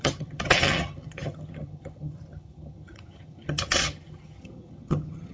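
Tweezers and a flat tool clicking and scraping on the plastic underside of a computer mouse while its stuck-on foot pads are pried off. There is a scratchy rasp about a second in, another just before four seconds, scattered small clicks, and a knock near the end.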